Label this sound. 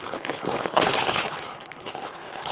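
plastic bag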